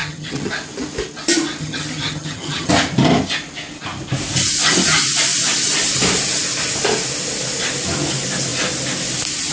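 American Bully puppy panting in quick strokes and scuffling while tugging a toy, with a few knocks and a thump about three seconds in. About four and a half seconds in, a steady hiss starts and carries on under the panting.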